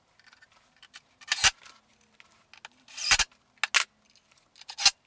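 Tools being handled and set down on a wooden workbench: four or five short, sharp clacks and knocks about a second apart, with quiet between them.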